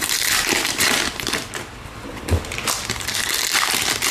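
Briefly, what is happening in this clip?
Foil trading-card pack wrappers being torn open and crinkled by hand: a crackling rustle that comes and goes in about four spells with short lulls between.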